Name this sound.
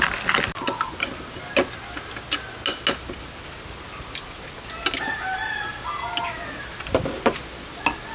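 spoon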